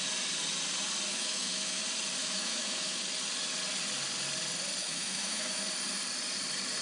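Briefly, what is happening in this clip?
Wood lathe spinning a thin-walled goblet while a hand-held turning tool shaves the wood, a steady hissing cut.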